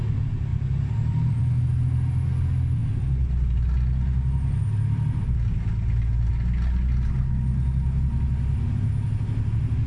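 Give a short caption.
Scania OmniCity city bus heard from inside the cabin while driving: a loud, low diesel engine drone that steps up and down in pitch several times as the bus pulls and shifts.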